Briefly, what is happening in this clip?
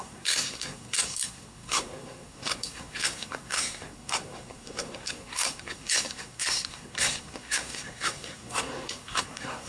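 Close-miked eating of papaya salad and raw vegetables.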